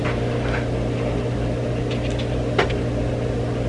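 Steady low background hum, like a running machine or mains-powered equipment, with a single light click about three seconds in.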